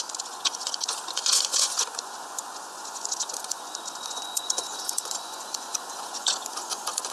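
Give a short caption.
Small birds feeding at a seed feeder.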